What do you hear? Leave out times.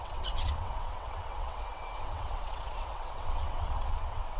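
Wild birds and insects calling.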